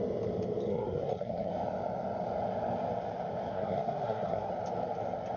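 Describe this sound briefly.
Gas burner of a small backyard melting furnace firing with a steady rushing noise.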